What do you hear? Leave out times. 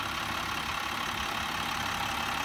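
International DT466 inline-six turbo diesel idling steadily, heard close up at the open engine bay.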